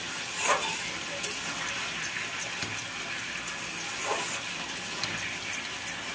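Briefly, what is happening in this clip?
A tadka of mustard seeds and ajwain sizzling in a pan: a steady hiss with fine crackles. A few soft knocks of a knife against a steel plate as dhokla is cut.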